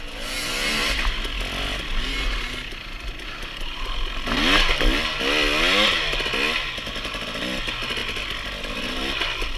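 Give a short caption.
Dirt bike engine being ridden hard, its pitch rising and falling over and over as the throttle opens and closes.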